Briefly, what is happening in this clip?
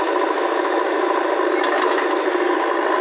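Swaraj 744 FE tractor's diesel engine running steadily, its pitch hardly changing.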